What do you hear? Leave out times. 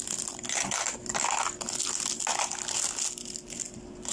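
Clear plastic packaging crinkling and crackling as hands unwrap toy makeup pieces, makeup brushes and a glitter nail file in cellophane bags. The crinkling comes in uneven bursts with small clicks.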